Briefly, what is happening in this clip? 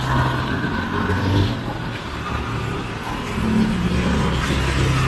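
Street traffic.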